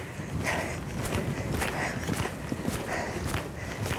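Footfalls on a sand riding-arena surface: a run of soft, uneven thuds.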